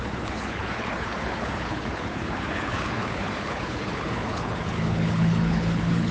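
Road traffic: a steady rush of passing vehicles, with an engine hum coming in about four and a half seconds in and getting louder.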